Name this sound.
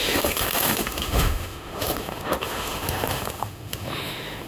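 twigs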